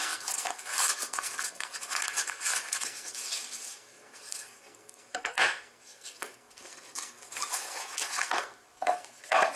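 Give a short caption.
Hands opening a stiff cardboard trading-card box: the lid and inner tray are worked loose and lifted out, and the cardboard is set down on a glass-topped table. There are repeated sharp clicks and knocks between stretches of rustling.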